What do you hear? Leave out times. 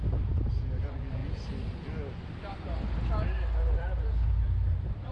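Wind buffeting the microphone over the running engines of a sportfishing boat: a steady low rumble that swells now and then, with short bits of faint voices.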